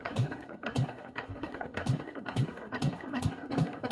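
Old flywheel stationary engine that has just caught after being turned over by hand, running slowly under its own power with an even chuff about two and a half times a second that quickens slightly as it picks up speed.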